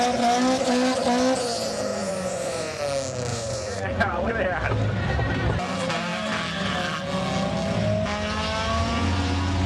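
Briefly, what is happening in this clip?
Big-block 496 V8 in a 1970 Chevelle drag car accelerating hard down the strip, its pitch climbing in long sweeps broken by drops at the gear changes, with other race-car engines and voices mixed in.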